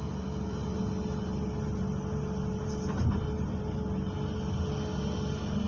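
XCMG 215C excavator's diesel engine running steadily under working load, heard from inside the cab, with a steady whine over the engine. A brief hiss and a single thump come about three seconds in as the bucket works the soil.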